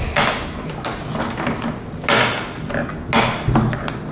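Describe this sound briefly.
Scattered light taps and rustles of paper drawings being handled.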